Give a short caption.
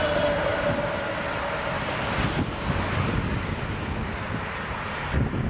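Volvo B10 diesel city bus passing close by and pulling away, its engine tone falling as it goes and fading into road and traffic noise.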